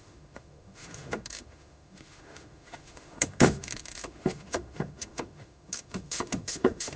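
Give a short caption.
Hand tools working on bolts at an engine's EGR valve.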